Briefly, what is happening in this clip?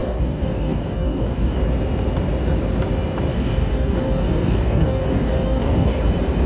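Steady cabin noise of an Airbus A320 in flight on approach, heard from inside the cabin: an even low rumble of engines and airflow, with faint thin whines that come and go.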